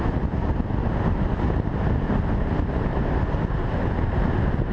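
Motorcycle riding at road speed: a loud, steady rush of wind on the bike-mounted camera's microphone mixed with road and engine noise.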